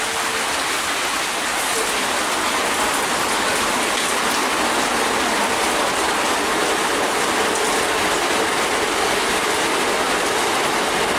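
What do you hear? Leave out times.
Steady rain falling.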